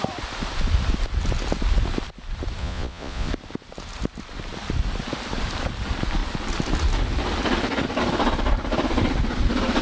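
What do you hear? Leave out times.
LMS Stanier Black Five 4-6-0 steam locomotive 44871 working hard up a long bank, its noise building as it approaches.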